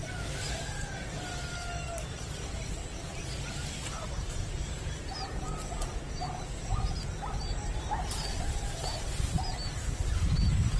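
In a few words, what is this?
rooster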